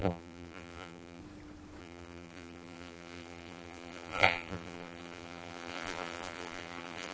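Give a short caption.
Food-preparation sounds.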